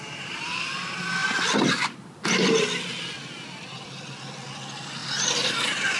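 Electric motor of a Vaterra Twin Hammers RC rock-bouncer whining up in pitch as it speeds toward a ramp, then two loud clattering impacts a little under a second apart as the truck leaves the ramp and lands. Near the end the motor whines again as the truck drives on across the grass.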